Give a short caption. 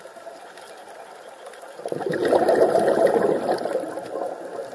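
Scuba diver breathing underwater through a regulator.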